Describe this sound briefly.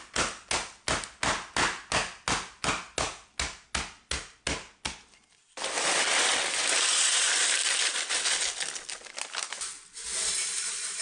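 A clear plastic bag crinkling and rustling as it is shaken to coat the food cubes inside with starch. Later, aluminium foil crinkles.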